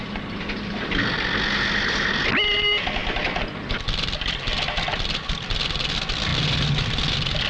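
A rotary telephone being dialled, with the dense mechanical clicking and clatter of electromechanical telephone exchange selectors and relays stepping as the call is switched through, and a short tone about three seconds in.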